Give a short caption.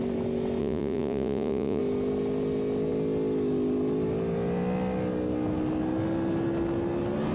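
Aprilia Tuono V4 1100 Factory's V4 engine and exhaust heard from the rider's seat under way, its pitch rising and falling again and again with throttle and gear changes, over wind rush on the microphone.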